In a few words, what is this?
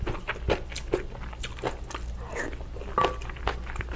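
chewing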